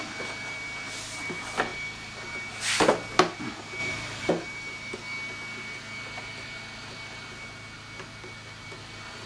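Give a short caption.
Hard plastic leaf-blower tube and housing clicking and knocking as they are handled and fitted together.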